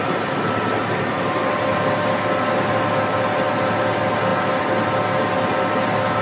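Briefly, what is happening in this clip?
Large industrial refrigeration compressors running in an ice plant's machine room: a loud, steady machine noise with several held hums at different pitches.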